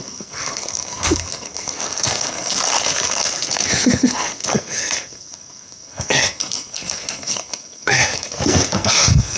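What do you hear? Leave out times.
Pit bull-type dog growling playfully while tugging and mouthing a rubber chew toy.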